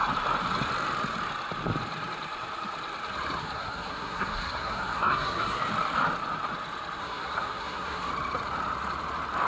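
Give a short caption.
Motorcycle engine running at low speed as the bike rolls along, steady.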